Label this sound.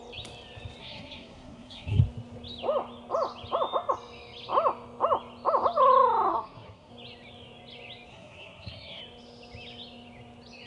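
owl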